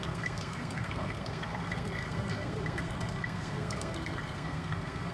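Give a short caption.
A thin stream of hot water poured from a gooseneck kettle onto wet coffee grounds in the paper filter of a TORCH ceramic pour-over dripper, with coffee dripping into a glass server below. The pour is steady, with a couple of light knocks.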